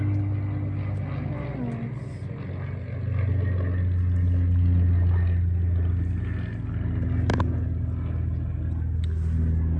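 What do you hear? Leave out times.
A steady, low engine drone that shifts pitch a few times.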